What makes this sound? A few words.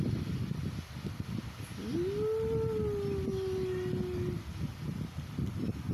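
puppy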